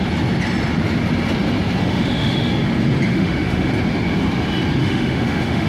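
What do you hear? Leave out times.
Container freight train's flat wagons rolling past close by: a steady rumble of steel wheels on the rails, with a few brief high wheel squeals now and then.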